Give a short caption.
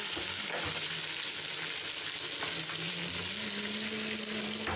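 Hilsa fish pieces sizzling in hot mustard oil in a pan, with a few sharp knocks of a spatula against the pan.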